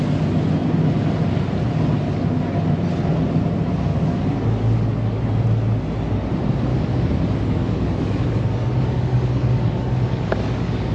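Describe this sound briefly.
A small passenger boat's engine running steadily under way, its propeller churning the water, with a low, even hum.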